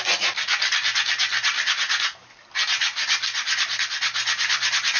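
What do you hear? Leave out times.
Oak knife handle sanded by hand on sandpaper in rapid back-and-forth scratchy strokes, with several short pauses.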